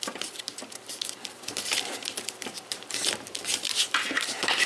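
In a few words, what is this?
paper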